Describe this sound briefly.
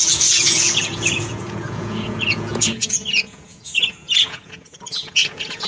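Budgerigar chicks in the nest calling.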